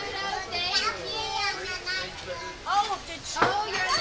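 Excited voices of a small group, high child-like voices among them, chattering and babbling without clear words, with two short louder exclamations near the end.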